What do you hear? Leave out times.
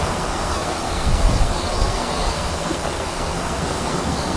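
Steady outdoor background noise with faint, scattered high chirps.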